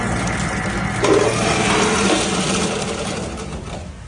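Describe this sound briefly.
Swirl freeze blender running its self-washing cycle: the motor hums and water sprays around the spinning auger.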